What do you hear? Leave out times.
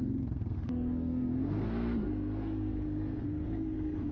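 ATV engine running, its pitch shifting with the throttle.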